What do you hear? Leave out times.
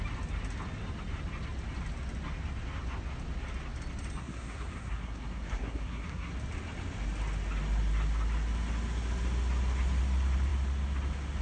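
Steady low rumble of a moving bus heard from inside the cabin: engine and road noise.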